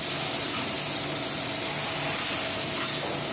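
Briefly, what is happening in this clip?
Automatic CNC lathe line machining aluminium wheel spacers, running with a steady machine hum and scattered clicks.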